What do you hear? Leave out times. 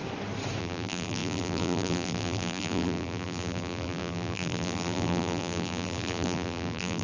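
Horizontal flow-wrap packaging machine running: a steady hiss and rattle over a low hum.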